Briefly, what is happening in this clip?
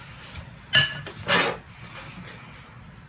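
Metal spoon clinking against a glass bowl as silkworm food is scooped: a light tap.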